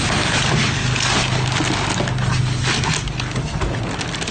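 Crinkling and rustling of a silver foil packaging bag being handled around a boxed power amplifier, with a couple of light knocks against the cardboard box.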